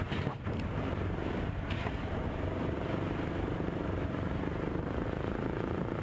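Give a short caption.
Rental go-kart engine heard from the driver's seat.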